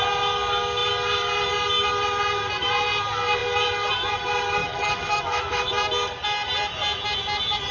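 Several car horns honking at once, some held long and overlapping, over traffic rumble, with people shouting and cheering near the start and again near the end.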